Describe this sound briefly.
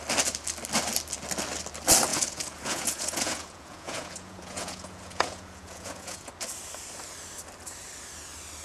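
Aerosol spray paint can with a fat cap.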